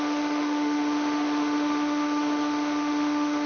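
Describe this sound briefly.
Jaroma DSMC 60 thickness planer starting up and running empty.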